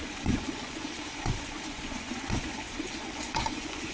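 Short, sharp taps at an even pace of about one a second, over a faint steady hiss.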